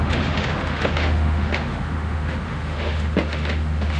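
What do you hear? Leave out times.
Potting soil and plastic seed pots being handled.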